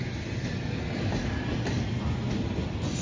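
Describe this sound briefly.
CNR-built passenger coaches of a State Railway of Thailand special express rolling past as the train pulls out.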